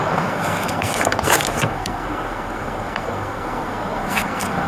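A spoon spreading sauce over a raw salmon fillet on crinkly paper: a quick cluster of paper rustles and small clicks about a second in, one click near three seconds, and two more near the end.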